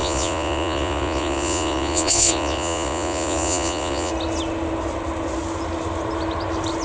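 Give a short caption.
Airbus A330 twin-engine jet airliner taxiing at low thrust: a steady engine whine over a low rumble.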